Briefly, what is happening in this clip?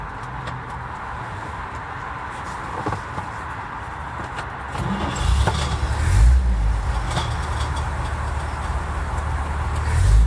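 1936 Chevrolet pickup's 216 cubic inch inline-six running, heard from inside the cab. It idles steadily.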